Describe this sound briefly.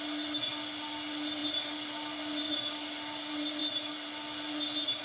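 CNC router spindle running at a steady pitch while its carving bit cuts a relief pattern into a wooden panel, the steady whine over the noise of cutting.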